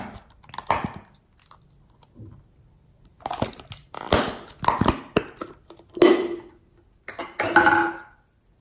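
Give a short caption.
Clear blue slime being squeezed and stretched by hand.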